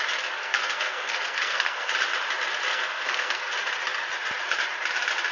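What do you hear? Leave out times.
Dozens of marbles rolling and spinning around plastic funnel bowls of a toy marble run. They make a steady, dense rattle of clicks as they roll against the plastic, knock into each other and drop through the centre holes to the funnels below.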